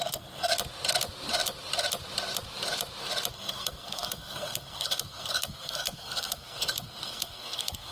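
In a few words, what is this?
ratchet wrench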